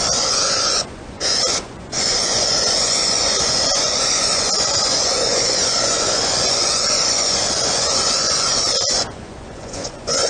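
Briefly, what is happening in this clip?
Aerosol spray can of polyurethane hissing as it sprays in long bursts.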